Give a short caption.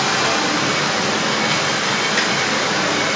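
Racks of ribs sizzling over a wood fire on a round grill: a steady hiss with scattered sharp pops and crackles from the fat and burning wood.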